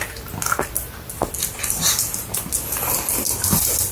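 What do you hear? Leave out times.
Shih Tzu eating dry kibble from a bowl.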